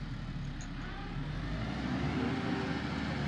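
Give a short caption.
Tractor engine running steadily while it spreads dirt with a rear blade.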